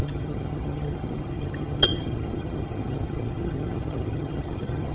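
A single light clink of a utensil against a dish about two seconds in, over a steady low hum.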